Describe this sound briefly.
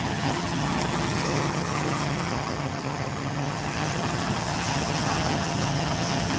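Sea surf breaking and washing over shore rocks.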